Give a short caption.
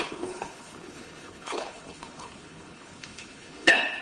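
Sharp knocks and clinks of coffee ware being handled on a counter: cups, a glass and a stainless steel milk jug set down and picked up. The knocks come at uneven intervals.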